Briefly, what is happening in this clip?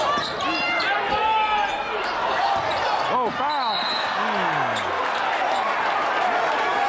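Basketball game in a large gym: a ball bouncing on the hardwood court amid the crowd's steady voices and shouts.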